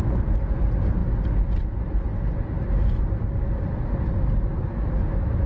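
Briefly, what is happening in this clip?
Steady road and tyre rumble inside a car cabin at about 50 mph through a road tunnel, with a faint steady hum above it.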